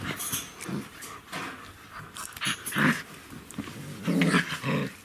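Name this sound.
puppy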